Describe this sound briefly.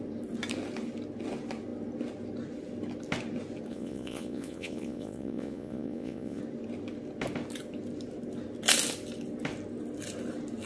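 Bites and chewing of a crispy puffed rice cake spread with avocado.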